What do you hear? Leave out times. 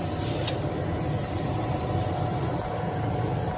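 CNC cutting machine running as it cuts and engraves numbered wooden tags.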